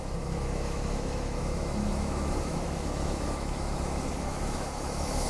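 Bajaj Dominar 250's single-cylinder engine running steadily at cruising speed, with wind and road noise over it. A hiss rises near the end.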